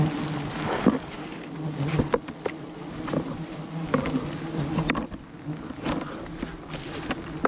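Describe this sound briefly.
Giant honey bees buzzing close by, a steady hum that swells and fades, with a few sharp knocks scattered through it.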